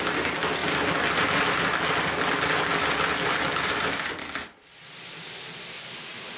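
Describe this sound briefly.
Many glass marbles rolling together through corrugated plastic pop tubes and along segmented plastic track: a dense, continuous rattling.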